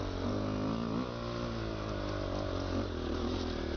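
2009 KTM 250 XC-F dirt bike's four-stroke single-cylinder engine pulling up a dirt hill trail at low revs. Its pitch rises and falls a little with the throttle.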